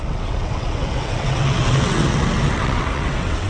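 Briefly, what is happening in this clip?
A city bus passing close by.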